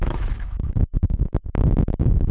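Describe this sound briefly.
Supercharged engine of a quarter-scale RC car revving up and down as the car drives, with a few brief drops where the throttle is let off.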